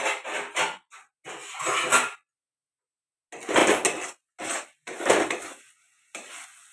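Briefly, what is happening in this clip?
Metal spatula scraping and scooping thick masala paste against the inside of a metal kadai.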